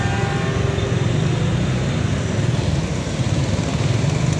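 Traffic on a flooded road: motor vehicle engines running as a steady low drone, with a hiss of noise over it.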